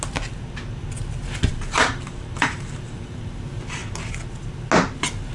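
A few short, sharp plastic clicks and taps as hard plastic trading-card holders are handled, set down and picked up, the loudest about one and a half seconds in and again about four and a half seconds in.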